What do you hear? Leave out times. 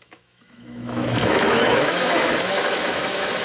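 Nutribullet countertop blender started on high after a couple of light clicks.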